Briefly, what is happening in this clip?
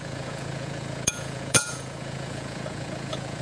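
Metal-on-metal strikes on a punch held against a truck's front wheel hub, driven to loosen the spindle hardware for a bearing change. About fifteen sharp clinks at uneven intervals, often in quick pairs, each with a brief high ring, over a steady low hum.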